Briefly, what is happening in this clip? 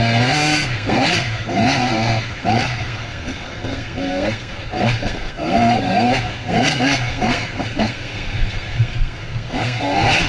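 Off-road dirt bike engine ridden hard, its revs rising and falling again and again as the rider works the throttle. Frequent knocks and rattles from the bike over rough ground are mixed in.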